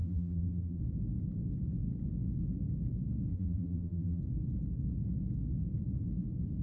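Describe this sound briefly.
Cabin noise of a Boeing 737-900 taking off: a loud, steady low rumble from its CFM56 engines at takeoff thrust and the wheels on the runway.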